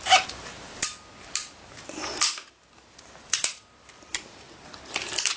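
Sharp clicks and snaps of a hand PEX press tool as its jaws are worked and closed on a Viega press fitting: about nine separate clicks spread over the few seconds, the loudest about two seconds in.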